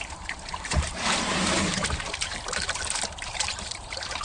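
Water splashing and sloshing in a plastic bin as a large carp is put in and thrashes. A dull thump about half a second in, then a couple of seconds of splashing, then lighter drips and slaps.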